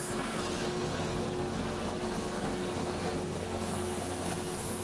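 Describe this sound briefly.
Peddinghaus BDL 1250/9A structural steel drilling machine running and drilling holes in steel plate: a loud, steady mechanical drone with a constant hum.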